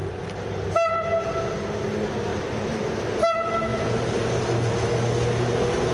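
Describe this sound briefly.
The drone ('rombo') of FS E656 049 electric locomotive pulling a train out, growing steadily louder as it approaches.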